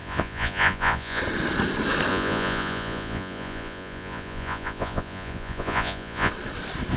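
Ocean surf washing in around the wader, a rush of foaming water loudest about one and a half seconds in that then eases off, with a few short clicks scattered through it.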